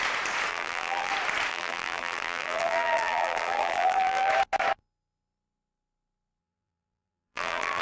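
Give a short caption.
Audience applauding and cheering.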